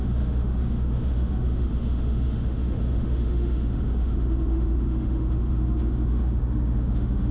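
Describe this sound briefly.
Bellanca Turbo Viking's piston engine and propeller running at low power during the landing rollout, heard from inside the cabin as a steady low drone.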